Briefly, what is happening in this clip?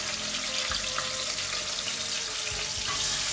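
Wet ground red-chilli masala paste sizzling as it goes into hot oil with curry leaves in a steel pot and is stirred with a wooden spatula: the oil spitting as the water in the paste boils off.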